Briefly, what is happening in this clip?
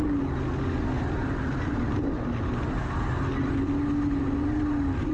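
Small motorized watercraft running at speed over choppy water. The engine drones steadily, its pitch stepping up and down now and then, under a heavy rush of wind and water.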